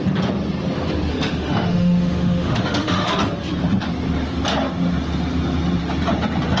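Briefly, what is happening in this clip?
Hitachi hydraulic excavator's diesel engine running loudly as it loads a dump truck, with scattered knocks and clatter of soil and stones dropping into the truck's steel bed.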